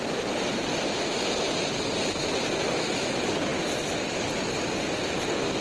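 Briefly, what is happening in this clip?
Steady rush of wind over a skier's body-worn camera microphone during a fast downhill run, mixed with the skis sliding and scraping over packed snow.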